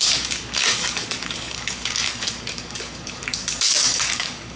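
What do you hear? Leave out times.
Thin plastic packaging crinkled and rustled by hand in a few short, loud bursts.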